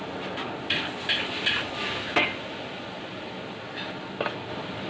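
Fried rice sizzling steadily in a wok, with four sharp metallic knocks from kitchen utensils in the first two and a half seconds, the last the loudest, and a fainter pair about four and a half seconds in.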